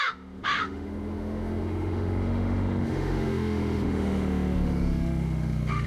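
A crow caws three times in quick succession, then a small motorcycle engine runs steadily close by, its pitch shifting slightly, until it cuts off abruptly near the end.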